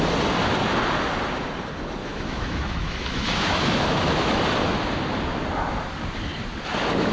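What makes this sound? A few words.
ocean surf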